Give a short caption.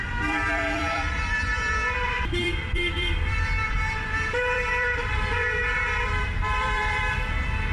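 A convoy of cars honking their horns without a break, many horns of different pitches sounding over one another and starting and stopping at different times, over the low rumble of car engines passing slowly.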